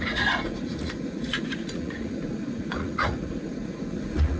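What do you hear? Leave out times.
Small gas canister stove burning steadily under a lidded titanium pot, with scattered light clicks.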